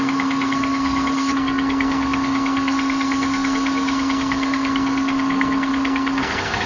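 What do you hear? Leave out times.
Wood lathe starting after a couple of sharp clicks.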